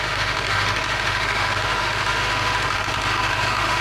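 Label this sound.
tractor engine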